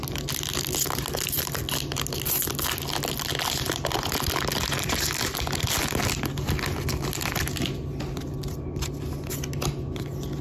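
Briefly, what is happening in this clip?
Foil wrapper of a One Piece trading-card booster pack being torn open and crinkled by hand.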